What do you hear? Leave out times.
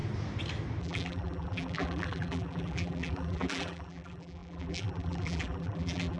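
Small glass nail-polish bottles clicking and clinking as they are handled at a manual filling nozzle and set into a tray, over a steady low hum.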